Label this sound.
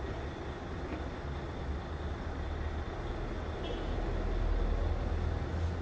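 engine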